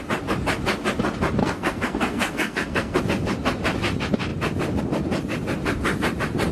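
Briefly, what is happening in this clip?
LNER K1 steam locomotive 62005, a two-cylinder 2-6-0, working hard up a 1-in-50 climb. Its exhaust beats come quick and even, over the rumble of the carriage wheels on the rails, heard from an open carriage window.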